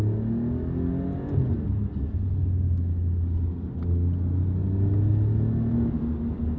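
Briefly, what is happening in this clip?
Alfa Romeo Giulia Quadrifoglio's twin-turbo V6 with a Pogea Racing exhaust, heard from inside the cabin, accelerating hard through the gears. The engine note climbs and drops sharply at each of several upshifts.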